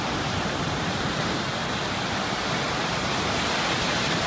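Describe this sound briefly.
Ocean surf breaking and washing up a sandy beach.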